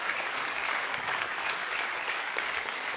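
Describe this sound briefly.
Audience applauding steadily in a theatre.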